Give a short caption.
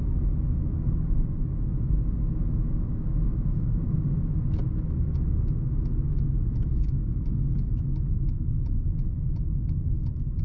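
Hyundai i20's 1.25-litre petrol engine and tyre/road rumble heard from inside the cabin while driving, with many scattered sharp clicks and ticks. The low rumble eases a little.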